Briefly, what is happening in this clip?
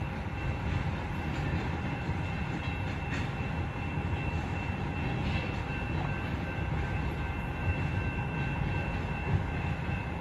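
Freight train of tank cars and flatcars rolling past through a grade crossing: a steady rumble of wheels on the rails.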